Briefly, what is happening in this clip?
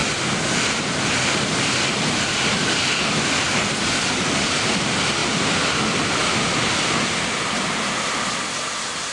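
N700 series Shinkansen passing through the station at speed on snowy track.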